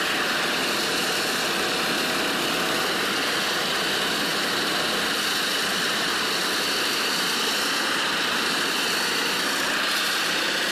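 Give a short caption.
NLB Spin Jet rotating ultra-high-pressure water-jet tool blasting a floor surface at 40,000 psi: a loud, steady hissing rush of water jets.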